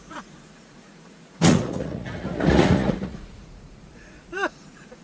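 A metal box set down with a loud bang about one and a half seconds in, then a scraping shuffle and a few short squeaks.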